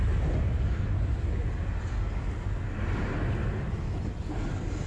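Simulated earthquake effects in a studio-tour attraction: a loud, steady deep rumble with a dense wash of noise over it.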